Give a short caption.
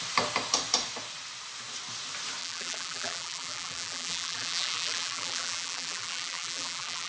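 Chicken livers with onions and garlic sizzling steadily in a hot nonstick wok as they are stirred with a spatula.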